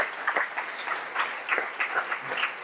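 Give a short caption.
Audience applauding, with many hands clapping densely and steadily.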